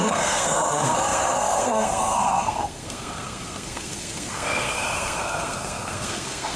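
A man's loud, breathy vocal exclamation of exaggerated delight lasting about three seconds, then a quieter breathy sound a little after halfway.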